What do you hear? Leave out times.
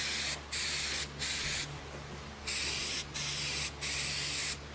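Aerosol spray can of sealant hissing in many short bursts.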